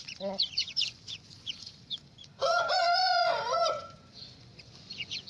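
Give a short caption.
Flock of chickens: young birds peeping in quick high chirps and a short cluck.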